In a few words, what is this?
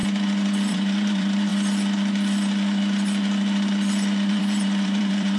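metal lathe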